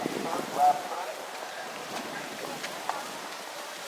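Steady wind noise on the microphone, with a person's voice briefly in the first second.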